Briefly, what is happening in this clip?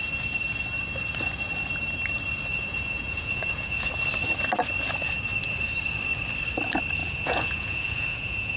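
Steady, high-pitched drone of insects, likely crickets or cicadas, with a few brief knocks and handling noises over it.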